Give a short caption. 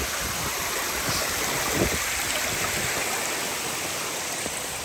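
Steady rush of a mountain stream running over rocks, with a few low thuds of shoes stepping on wet stones.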